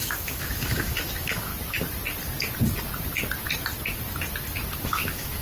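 Bolonka Zwetna dog lapping milk from a small glass bowl: faint, irregular wet clicks of the tongue, roughly three a second, with one soft low knock a little over two and a half seconds in.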